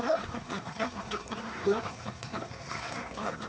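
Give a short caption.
A large flock of domestic ducks quacking on the water, many short calls overlapping.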